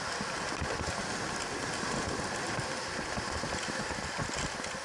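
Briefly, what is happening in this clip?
Electric dirt bike being ridden over a bumpy packed-dirt track.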